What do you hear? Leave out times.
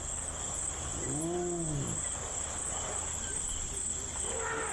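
Night insect chorus: crickets chirping in a steady, high-pitched, evenly pulsing drone. Several short rising-and-falling calls come through it.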